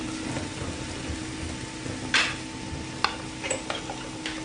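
Wooden spatula scraping shredded boiled chicken off a paper plate into a frying pan: a few faint scrapes and light taps, the longest about halfway through, over a low steady hum.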